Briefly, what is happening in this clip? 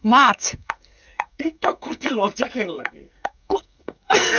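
Voices talking and exclaiming.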